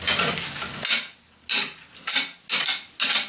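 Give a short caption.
Wood scraping and rubbing on wood in uneven strokes as a spindle hole in a Windsor chair's arm rail is worked and the spindle fitted.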